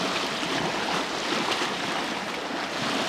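Steady hiss of wind and lapping water, with no engine cranking or running.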